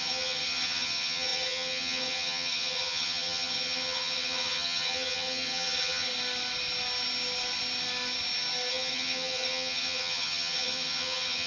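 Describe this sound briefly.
CNC router spindle running at high speed as its small carving bit cuts a relief into a wooden door panel. It makes a steady high whine over a constant hiss, with lower tones that waver as the bit bites into the wood.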